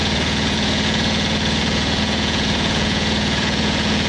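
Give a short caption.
Compact tractor engine running steadily under load while it mows long rough grass, with a strong steady hum.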